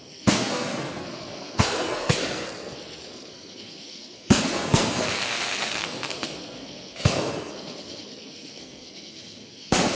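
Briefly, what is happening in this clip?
Aerial fireworks shells bursting.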